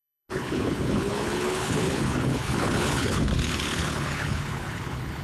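Small commuter motorcycle's engine running and revving as the bike is ridden and its front wheel is lifted in a wheelie. The engine starts after a brief silence.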